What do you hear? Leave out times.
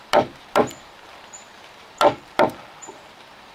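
Hand tools cutting a notch into a log.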